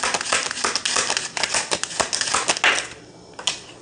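Tarot cards being shuffled and handled, a rapid run of sharp card clicks and flicks for about three seconds, ending in a swish, then much quieter.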